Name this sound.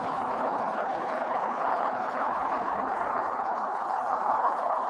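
ambient drone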